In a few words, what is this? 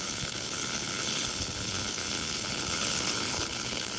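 power tool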